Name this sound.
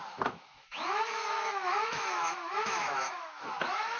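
power tools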